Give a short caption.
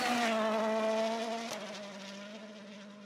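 A rally car passing at speed.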